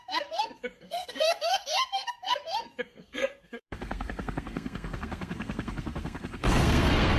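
A toddler laughing hard in repeated high-pitched belly laughs for about four seconds. The laughter cuts off abruptly into the fast, even chopping of a helicopter's rotor. Near the end a loud explosion-like blast breaks in and stays loud.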